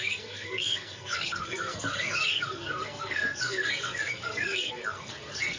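Many caged songbirds chirping and whistling at once: a dense chorus of short rising and falling notes, with a quick run of similar repeated notes about a second or two in.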